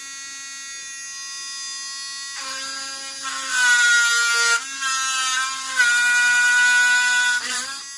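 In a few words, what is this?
DC motor drill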